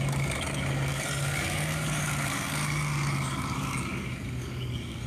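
A World War II light tank's engine running as the tank drives close past on its tracks: a steady low drone that eases a little near the end.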